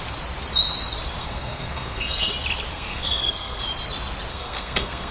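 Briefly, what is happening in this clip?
Small birds chirping in short, high calls scattered throughout, over a steady low outdoor rumble.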